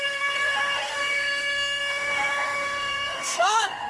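Rocket-alert (Code Red) warning siren sounding one steady, unwavering tone. A voice breaks in briefly near the end.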